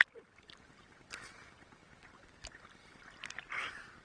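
Sea water splashing and lapping against a camera held at the waterline as it dips in and out of the surface: a loud sharp splash just after the start, then short splashes and gurgles about every second or so.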